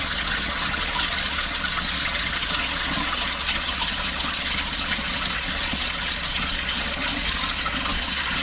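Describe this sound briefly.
Kitchen tap running hard into a stainless steel sink, the stream splashing onto a mug and plate.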